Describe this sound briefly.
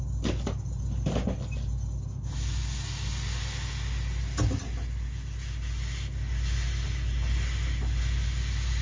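Soldering torch hissing at the fittings of a walk-in freezer's thermostatic expansion valve.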